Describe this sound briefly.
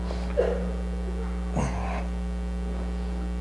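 Steady electrical mains hum, a low buzz with an overtone.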